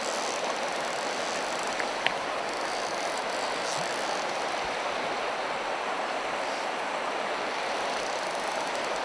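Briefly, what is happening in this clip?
Shallow river running over gravel and stones.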